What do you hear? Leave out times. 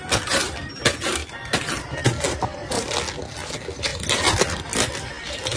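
A thin sheet crinkling and rustling as it is handled, in many quick, irregular scratchy strokes.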